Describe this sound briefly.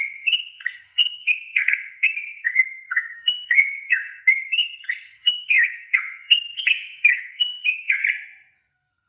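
Yellow-vented bulbul (trucukan) chattering in long runs of rapid, repeated, bubbly notes.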